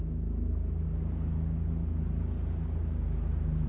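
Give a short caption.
A small boat's motor running under way.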